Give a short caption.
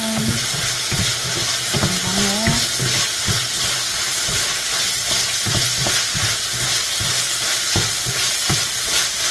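Chicken, garlic and onion sizzling in hot oil in a wok while a wooden spoon stirs and scrapes them around the pan in repeated strokes.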